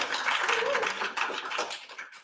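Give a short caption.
A small audience applauding.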